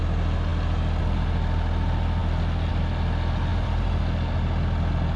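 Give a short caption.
John Deere 5405 tractor's diesel engine running steadily under load, driving a 10-foot PTO rotavator whose blades churn through the soil. The sound is a constant deep drone under a rough, even rumble.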